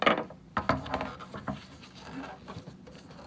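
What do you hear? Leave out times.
A folding plastic laptop stand being handled and unfolded: irregular clicks and knocks of its hard plastic frame and hinged parts, with short rubbing rustles between them.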